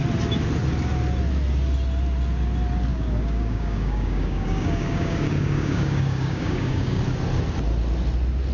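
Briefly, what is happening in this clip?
Diesel dump-truck engines running with a low rumble, with road traffic passing.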